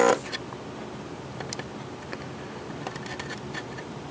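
A short, loud voice-like sound right at the start, then faint scattered ticks and clicks of a soldering iron tip working along a circuit board's chip pins.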